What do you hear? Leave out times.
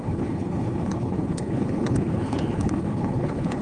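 A boat engine running steadily, a low drone that slowly grows louder, with scattered light clicks over it.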